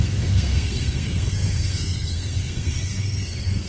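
Train passing, with a steady low rumble and a continuous hiss of wheels on the rails.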